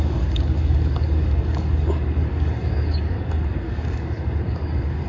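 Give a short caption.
Spinning rod and reel being cast and retrieved over a steady low rumble.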